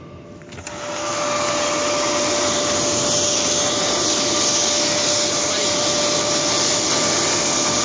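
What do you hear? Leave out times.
Proto-Vest car-wash dryer blowers running.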